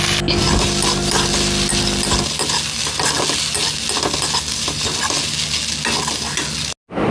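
Fusilli pasta being stir-fried in a pan: a low sizzle with repeated clicks and scrapes of a metal spatula against the pan as it is turned.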